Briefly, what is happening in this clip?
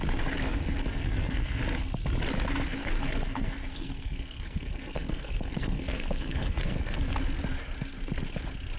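Cannondale Habit carbon mountain bike riding fast down dirt singletrack, heard from an onboard camera: steady wind rumble on the microphone and tyres rolling over dirt, with frequent clicks and rattles from the bike as it hits bumps.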